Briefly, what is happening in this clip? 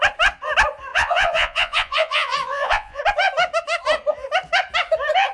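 Men laughing hard, in rapid repeated bursts of laughter.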